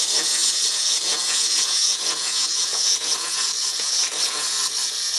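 Wind-up tin-style toy robot (an Astrobot Miner) walking on a wooden tabletop: its clockwork motor runs with a steady, rapid rattling whir.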